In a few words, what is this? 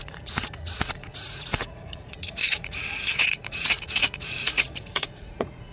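electric drill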